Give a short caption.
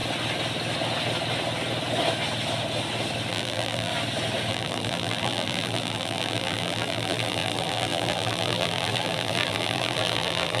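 Kubota-powered corn sheller running steadily under load: the engine hums at a constant speed beneath the dense rattle of cobs being stripped of their kernels.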